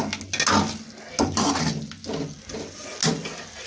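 Steel spoon scraping and knocking against a karahi while stirring chicken masala being roasted, a handful of short scrapes about a second apart, fading near the end.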